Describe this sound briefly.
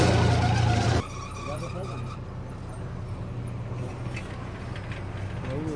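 A motorcycle engine running close by over a slow-moving pickup truck's engine.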